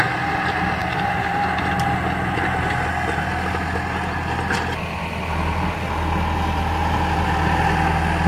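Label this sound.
tractor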